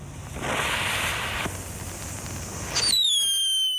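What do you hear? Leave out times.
Tractor-shaped ground novelty firework burning.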